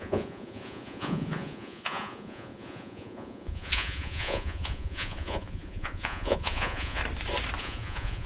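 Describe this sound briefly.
Knocks and handling noises.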